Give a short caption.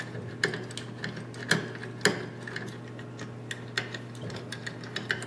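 Small screws being unscrewed from an aluminium slider carriage plate with an Allen driver and fingers: irregular light metallic clicks and ticks.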